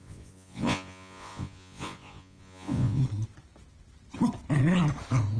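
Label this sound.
dog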